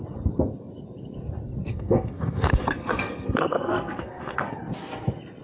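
Scattered light clicks and knocks of plastic and metal as MC4 solar-panel cable connectors are handled and pushed together, with a short rush of noise near the end.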